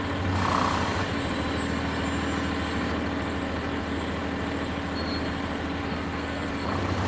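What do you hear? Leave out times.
A 1999 NovaBus RTS transit bus's Cummins ISC straight-six diesel, heard from on board, idling steadily at an even pitch.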